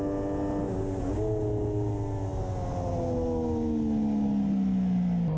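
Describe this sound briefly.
Triumph Street Triple RS's three-cylinder engine heard on board at track speed.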